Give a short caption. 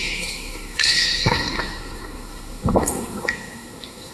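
Electroacoustic stage sounds: a sparse, irregular string of sudden plinks and drip-like plops with short ringing tails, about six in all.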